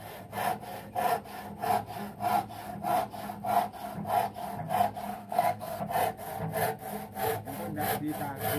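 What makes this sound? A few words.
handsaw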